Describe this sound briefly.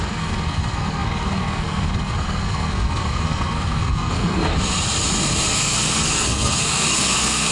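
Band sawmill running on its 13 HP Honda single-cylinder petrol engine, a steady engine sound.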